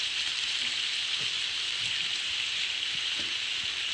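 Chicken, carrots and potatoes sizzling steadily in a hot frying pan.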